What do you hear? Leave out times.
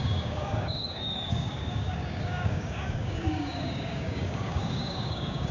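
Busy indoor volleyball hall: many voices talking over each other, volleyballs being hit and bouncing, and athletic shoes squeaking on the hardwood courts.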